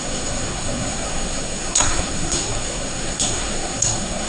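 Four faint computer-mouse clicks, starting about two seconds in and roughly half a second to a second apart, over near-silent room tone.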